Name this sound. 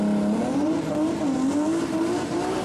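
race car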